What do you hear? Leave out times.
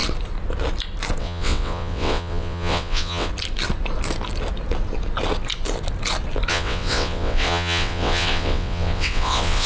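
Close-miked biting and chewing of raw bitter melon rings: a dense, unbroken run of sharp crunches and crackles.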